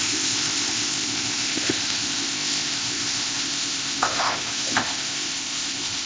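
Burger patties, onions and hot dogs sizzling on a Blackstone flat-top griddle, over a steady low hum. A metal spatula scrapes and knocks on the griddle twice about halfway through.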